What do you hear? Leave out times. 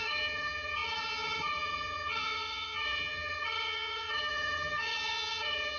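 Fire engine's German two-tone siren (Martinshorn) alternating evenly between a high and a low note as a MAN TLF 4000 tank pumper drives off on an emergency run.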